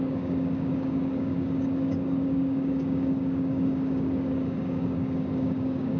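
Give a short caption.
Airbus A320 cabin noise on final approach: a steady jet-engine drone with rushing airflow and a low, even hum.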